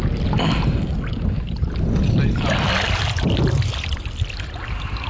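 Shallow seawater sloshing and splashing, over a low rumble on the microphone, with faint voices.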